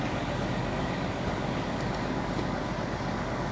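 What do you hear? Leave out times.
Large tour coach's diesel engine idling steadily while parked.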